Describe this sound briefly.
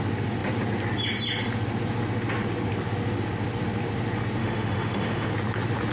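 A pot of vegetable soup boiling on a stove: steady bubbling with scattered small pops over a low hum.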